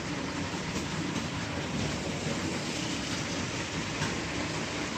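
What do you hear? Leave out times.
Motorized LEGO trains, a Santa Fe locomotive and a tram, running on plastic LEGO track: a steady running noise of wheels and motors.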